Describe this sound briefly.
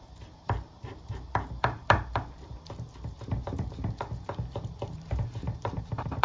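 Kitchen knife chopping and mincing raw salmon on a wooden cutting board: bursts of rapid knife taps on the wood, with short pauses between them.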